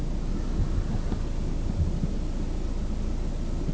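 Low, steady hum of a VW Lupo GTi's 1.6-litre four-cylinder engine idling, heard from inside the cabin, with a few faint soft knocks.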